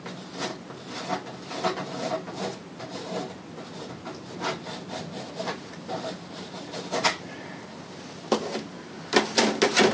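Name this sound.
palette knife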